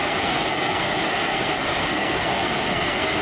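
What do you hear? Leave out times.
Steady wash of ocean surf breaking and rolling in.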